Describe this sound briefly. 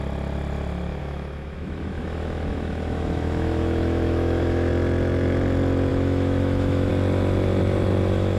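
Honda C90 step-through motorcycle, fitted with a Chinese-made replacement engine, running under way.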